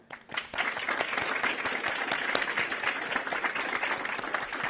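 An audience applauding, many hands clapping together. It swells up within the first second and then holds steady.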